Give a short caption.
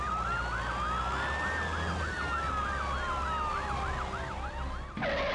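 Emergency-vehicle siren.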